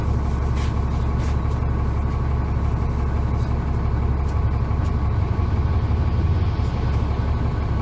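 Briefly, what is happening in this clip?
Cummins ISC inline-six diesel of a 2001 New Flyer D30LF transit bus running, heard from inside the passenger cabin as a steady low drone with a few light rattles.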